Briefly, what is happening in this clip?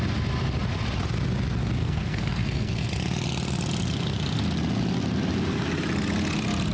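Harley-Davidson V-twin motorcycles riding past one after another, engines loud and continuous, swelling as each bike goes by, with voices of onlookers underneath.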